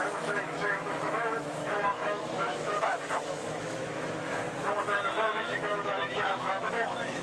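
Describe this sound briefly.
Engines of several small race cars revving up and down as they race, their pitch rising and falling with acceleration and braking.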